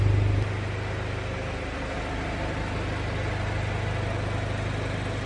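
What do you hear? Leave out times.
Exhaust of a 2021 VW Golf 8 GTI's turbocharged 2.0-litre inline-four.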